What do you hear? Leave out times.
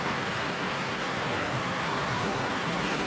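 Motorboat under way.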